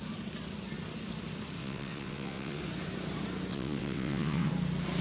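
A motor vehicle's engine humming steadily in pitch, growing louder toward the end.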